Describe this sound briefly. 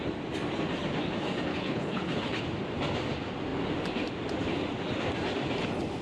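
R142 subway car running along the track, heard from inside the car: a loud, steady rumble of wheels on rail with faint clicks over the rail joints.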